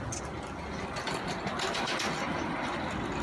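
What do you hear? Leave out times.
Small ride-on rail car rolling along 5-inch-gauge portable steel track, its wheels rumbling and clattering on the rails.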